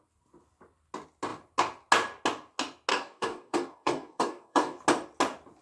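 Swing arm pivot bolt of a Suzuki RM250 dirt bike being hammered through the frame: a few light taps, then about fourteen sharp strikes at about three a second, starting about a second in.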